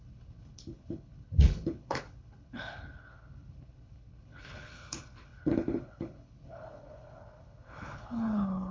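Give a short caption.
Small sharp clicks and taps of jewellery pliers and wire being worked.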